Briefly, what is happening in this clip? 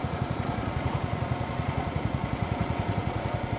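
A small engine running steadily at an even speed, a fast regular putter with a steady hum over it.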